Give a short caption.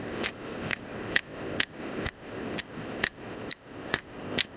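Small hammer striking a thick metal ring laid on a metal plate: one blow, a short pause.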